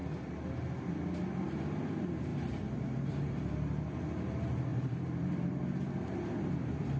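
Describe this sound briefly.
City bus heard from inside the passenger cabin while driving: engine and drivetrain running under road and tyre noise, with the pitch rising and falling as the bus accelerates and eases off.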